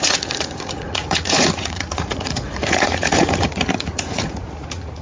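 Foil wrapper of a Panini Mosaic football card pack being torn open and crinkled by hand, in several crackly bursts, loudest about one and a half seconds in and again about three seconds in.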